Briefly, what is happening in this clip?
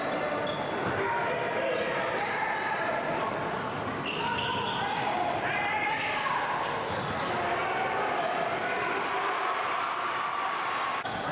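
A basketball dribbled on a hardwood gym floor, the bounces sounding through a steady din of crowd voices and shouting that echoes around the gym.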